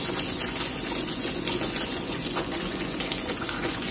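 Thick tomato gravy with paneer simmering in a nonstick pan: faint bubbling with scattered small pops.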